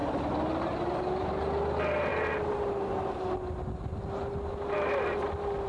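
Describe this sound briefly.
A small harbour boat's engine running steadily and loud.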